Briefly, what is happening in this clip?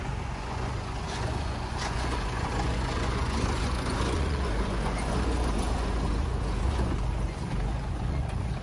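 Mahindra 4x4 jeep's diesel engine running as the jeep crawls along a rough, overgrown forest track.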